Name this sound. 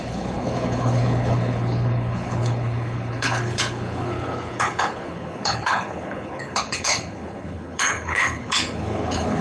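kitchenware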